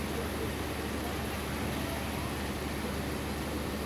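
Steady low drone of a passenger train creeping along the platform at very low speed, heard from a carriage window.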